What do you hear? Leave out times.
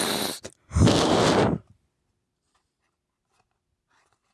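Cardboard and paper packaging of a Dr. Squatch soap bar being torn open.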